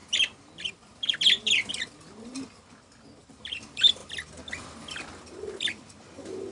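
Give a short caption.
A flock of budgerigars (budgies) chattering: a dense, irregular run of short, sharp chirps over a softer low warbling. This is the courtship chatter of breeding budgies.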